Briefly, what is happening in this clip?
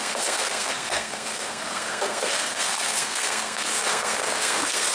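Rustling and brushing of winter clothing fabric, a parka and mittens being handled and pulled on, in irregular soft strokes.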